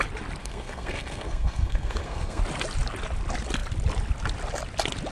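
Wind buffeting the phone's microphone as a fluctuating low rumble, over the wash of small waves on a rocky shore, with scattered short clicks and splashes.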